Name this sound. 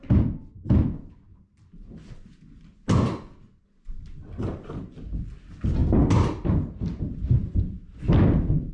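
hammer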